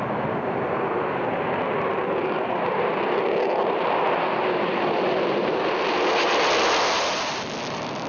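F-22 Raptor's twin turbofan jet engines at takeoff power during the takeoff run and climb-out: a steady jet rush that swells into a loud, harsh crackling about five and a half to seven and a half seconds in, then eases off as the jet climbs away.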